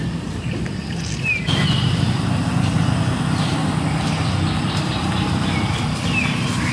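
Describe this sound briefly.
Small birds chirping and calling over steady outdoor background noise.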